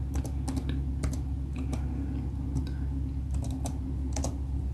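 Light, irregular key taps on an HP Envy 17 laptop keyboard while a Wi-Fi network password is typed in, with a slightly louder pair of taps about four and a half seconds in.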